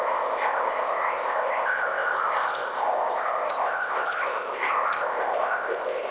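Border collie barking and yipping insistently to be given its ball, a continuous, loud stream of high calls.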